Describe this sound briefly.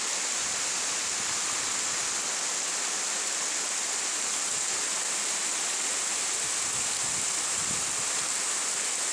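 Heavy monsoon rain pouring steadily onto dense bamboo and tree foliage, a continuous hiss of drops.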